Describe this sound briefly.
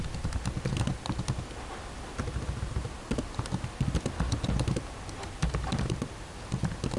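Typing on a computer keyboard.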